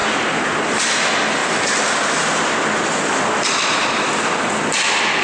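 Ice hockey play on a rink: sharp knocks of sticks and puck several times, over a loud, steady, noisy rush.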